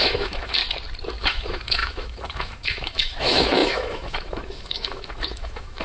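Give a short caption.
Close-miked eating sounds: a person chewing and biting into braised fish, with frequent short crunches, clicks and smacks from the mouth. A steady low hum runs underneath.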